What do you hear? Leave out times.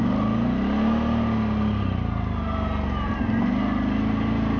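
CFMOTO CForce 800 ATV's V-twin engine running under way off-road, its revs rising and falling over and over as the throttle is opened and eased off.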